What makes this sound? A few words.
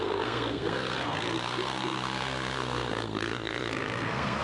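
motorcycle engine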